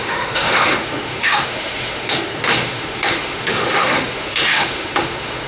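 Okra and minced meat being stirred in a frying pan: irregular scraping strokes against the pan, roughly two a second, over a faint sizzle. The stirring stops about five seconds in, leaving only the faint sizzle.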